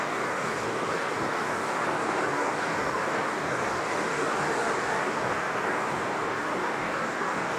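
Steady rushing of a stream running over rocks.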